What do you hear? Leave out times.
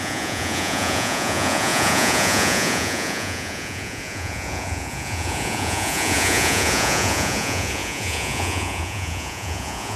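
Black Sea surf on a sandy beach.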